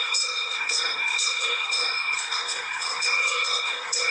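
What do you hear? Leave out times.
Many sheep bells clinking and ringing together as a flock mills about, their tones overlapping continuously with sharp metallic clinks throughout.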